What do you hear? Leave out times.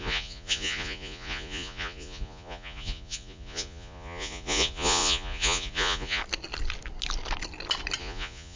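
Close-miked wet chewing and slurping of cheesy spaghetti bolognese, with many small sticky mouth clicks.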